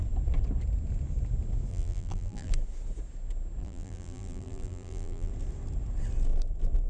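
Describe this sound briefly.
Opel Kadett E Caravan driving on a snow-covered road, heard from inside the cabin: a steady low rumble of engine and tyres, with occasional knocks and rattles.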